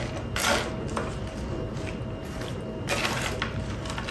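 Wooden spoon stirring coarse bulgur, chickpeas and chopped vegetables in a bowl: grainy rustling scrapes with small clicks, one about half a second in and another about three seconds in.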